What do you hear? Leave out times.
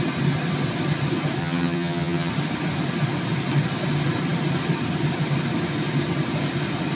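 Potato perkedel (fritters) sizzling in hot oil in a frying pan over a steady low hum.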